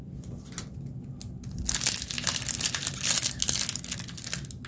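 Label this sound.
booster pack wrapper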